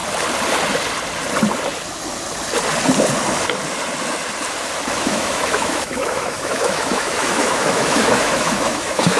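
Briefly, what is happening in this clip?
Small waves lapping and washing over a pebble shore, the water's hiss rising and falling with sharp clicks of stones here and there.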